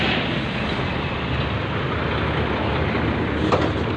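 Heavy truck's diesel engine running as it drives past in traffic, a steady low engine sound under road noise, with one short sharp click near the end.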